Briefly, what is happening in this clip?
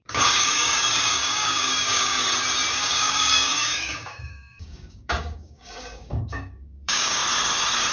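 DeWalt cordless circular saw running and cutting through a laminated chipboard sheet, a loud steady sawing noise.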